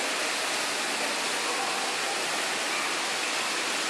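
Large ornamental fountain's water jets splashing into their basin: a steady, even rush of falling water.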